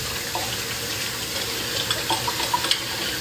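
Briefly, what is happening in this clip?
Dishes being washed by hand at a kitchen sink: a few knocks of dishes and utensils.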